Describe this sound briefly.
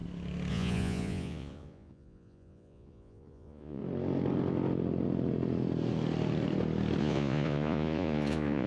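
Royal Enfield Hunter 350's single-cylinder engine riding past.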